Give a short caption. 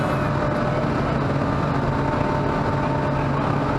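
Loud, steady machinery drone on a ferry's vehicle deck: a dense rumble with a strong low hum and a few steady tones above it, unchanging until it ends abruptly.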